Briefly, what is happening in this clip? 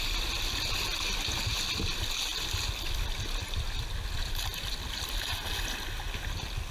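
Fast creek water rushing and splashing around the hull of a kayak running a rough riffle.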